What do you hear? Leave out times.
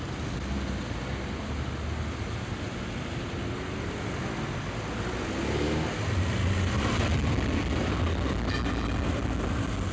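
City street traffic noise: a steady rumble of passing cars.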